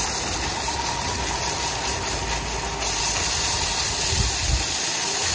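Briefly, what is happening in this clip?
Sawmill machinery running steadily.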